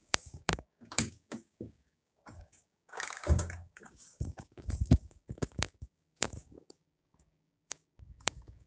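Handling noise of a phone being moved around in the hand: irregular knocks, rubbing and crackling on the microphone, with a longer scrape about three seconds in.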